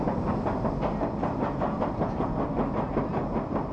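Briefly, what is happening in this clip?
Bolliger & Mabillard roller coaster train climbing its chain lift hill.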